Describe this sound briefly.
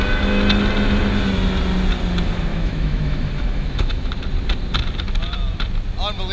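Twin 825-horsepower engines of a high-performance powerboat running at speed under a heavy rush of wind and water.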